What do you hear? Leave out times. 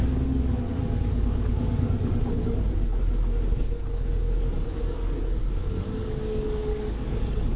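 Bus engine running as the bus drives, heard from inside the passenger saloon: a steady low rumble with engine tones that rise, fall and come and go.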